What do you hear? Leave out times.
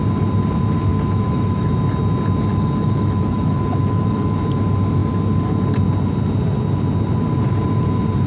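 Passenger aircraft cabin noise on final approach: steady engine drone and rushing air, with a steady high whine over it.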